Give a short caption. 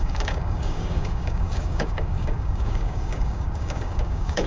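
Cloth rag rubbing and wiping over a plastic latch housing with rubbing alcohol, with a few light clicks and taps from the hand against the parts, over a low steady hum.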